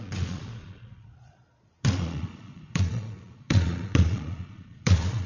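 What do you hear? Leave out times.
Basketball bouncing on a hardwood gym floor.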